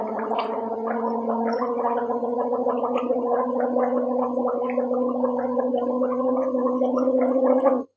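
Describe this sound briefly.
A woman gargling warm salt water with her head tilted back.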